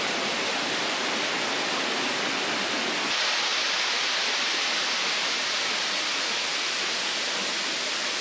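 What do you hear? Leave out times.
Rushing water, a loud, steady hiss of falling water.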